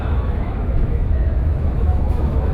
South Xizang Road Station, Shanghai - Walking in the subway station
Walking in the subway station, From the station entrance, Via escalators, After walking in the hall, Toward the platform, Voice message broadcasting station, Binaural recording, Zoom H6+ Soundman OKM II